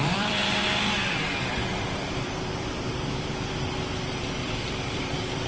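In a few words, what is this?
engine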